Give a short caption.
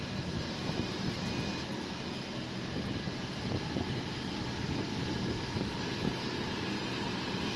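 Steady low rumble of city street traffic, with a faint high beep repeating in the background.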